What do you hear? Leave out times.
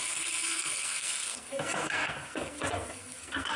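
Chopped onions, green chillies and tomatoes sizzling in hot oil in a kadhai, a steady frying hiss.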